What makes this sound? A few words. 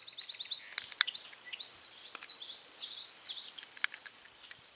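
wood carving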